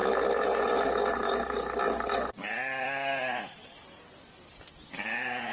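A loud, dense sound that cuts off abruptly, followed by a sheep bleating twice, each bleat about a second long.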